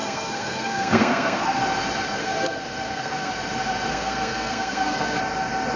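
Steady hum of running machine-shop equipment carrying a few constant whining tones, with a short clatter about a second in.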